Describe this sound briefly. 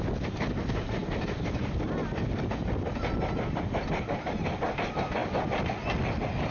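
Steam train running past.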